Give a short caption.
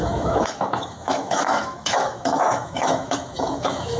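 Metal spoon scraping and clinking against a frying pan as chopped onions are stirred.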